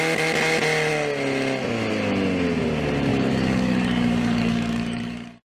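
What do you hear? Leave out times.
Portable fire-pump engine running at high revs under load as it drives water to the hoses.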